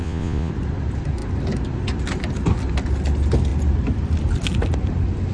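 Steady low rumble of an idling car heard inside the cabin, with light clicking and rattling of small things being handled.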